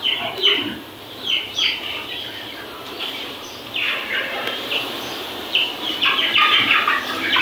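A flock of chickens calling: scattered short high calls at first, becoming more frequent and overlapping over the last two seconds.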